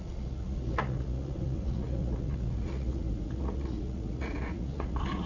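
Low, steady background hum and noise of a video-call line, with a single sharp click about half a second in and a few faint soft sounds near the end.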